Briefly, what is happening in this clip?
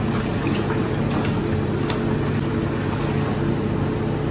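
A machine running with a steady hum that holds several fixed pitches, with a few faint clicks over it.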